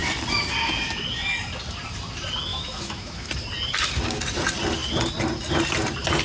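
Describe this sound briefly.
Hand-pumped tube bellows puffing air into a charcoal furnace, with the charcoal crackling in many sharp clicks and birds chirping.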